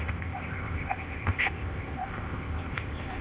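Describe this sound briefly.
Outdoor grassland ambience: faint birds chirping now and then over a steady low rumble on the phone's microphone.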